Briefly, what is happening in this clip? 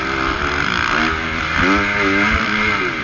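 250cc motocross bike's engine revving hard and dropping back over and over as the throttle is opened and closed around the track, with scattered sharp knocks from the bike over bumps and landings.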